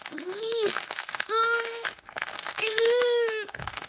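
A foil-plastic blind bag crinkling and rustling as hands twist and pull at it, trying to tear it open without scissors. A girl's voice makes three drawn-out, steady-pitched straining sounds over the crinkling.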